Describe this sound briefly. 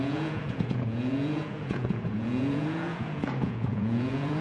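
BMW E36 Touring estate drifting in circles.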